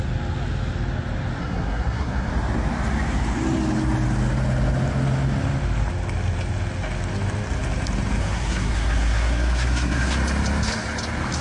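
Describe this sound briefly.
Sports car engines driving past on the street, among them a Porsche Cayman.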